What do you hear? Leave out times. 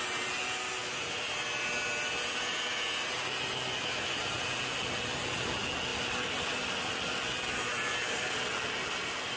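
Angle grinder with a thin cut-off disc slicing through the steel of an old circular saw blade.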